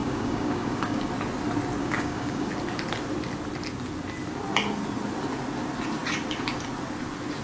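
A cat chewing and smacking on pancake, with small scattered mouth clicks, one sharper about five seconds in, over a steady low room hum.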